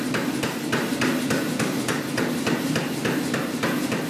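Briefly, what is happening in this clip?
Hammer blows on hot iron as a trumpet bar is forged, in a rapid, even rhythm that keeps going without a break, over a steady low hum.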